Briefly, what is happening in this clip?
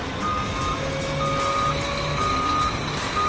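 Reversing beeper of a toy turbojet fire truck.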